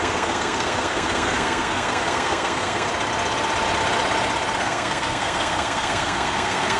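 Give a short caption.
Diesel semi truck engine running steadily, with a constant high whine over the rumble.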